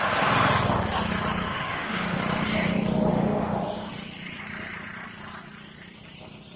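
An engine passing by: its hum swells about half a second in and fades away over the next few seconds. Steady rain hiss runs beneath it.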